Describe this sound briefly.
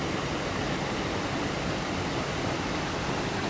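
Waterfall and stream water rushing steadily, its tone shifting a few times.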